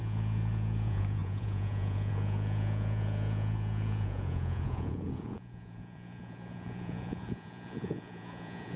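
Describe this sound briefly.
Ride-on rice transplanter's engine running close by, its pitch shifting a few times.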